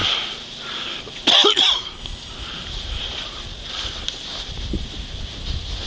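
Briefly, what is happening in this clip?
Skis sliding and scraping over packed snow while skiing downhill.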